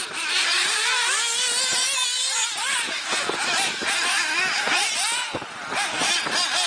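Several 1/8-scale nitro RC buggies racing, their small two-stroke glow engines revving up and down, several overlapping at once.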